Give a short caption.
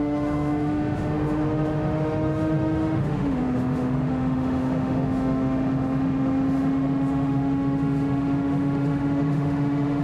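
VW Vento VR6's 2.8-litre six-cylinder engine pulling hard at motorway speed, heard from inside the cabin with road and wind noise.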